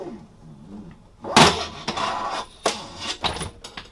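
Handling noise from a Wilwood parking-brake cable and its metal end fittings: three sharp knocks, the loudest about one and a half seconds in, with rustling and scraping between them.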